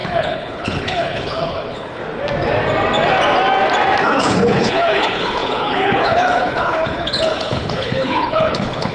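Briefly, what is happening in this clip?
Live game sound in a large gym: a basketball bouncing on the hardwood court amid crowd and player voices.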